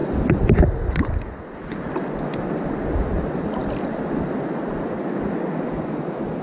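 Steady rush of river water, broken about half a second in by a quick handful of sharp clicks and knocks.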